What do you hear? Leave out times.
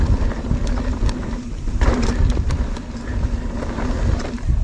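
Mountain bike riding a rough dirt trail: steady wind rumble on the microphone and tyre noise, with frequent knocks and rattles from the bike over bumps.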